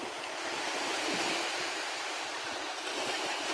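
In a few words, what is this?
surf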